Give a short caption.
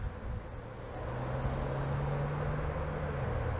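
Road traffic passing on a multi-lane road, with wind rumbling on the microphone.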